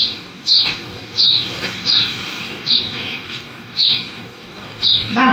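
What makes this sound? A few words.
bird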